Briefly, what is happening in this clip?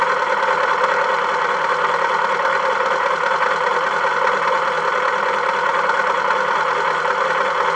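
Volkswagen engine running steadily at a constant speed.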